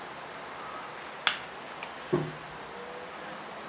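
A sharp metallic click about one and a half seconds in, then a fainter one half a second later: stainless big game pliers squeezing a Mustad 4202 open-eye gang hook's eye closed around a crane swivel. Heard over a steady low hiss.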